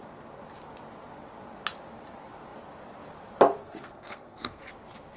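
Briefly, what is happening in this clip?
A small utensil stirring and scraping granulated beet sugar, cinnamon and honey in a small glass bowl: a continuous gritty scratching against the glass through most of the stretch.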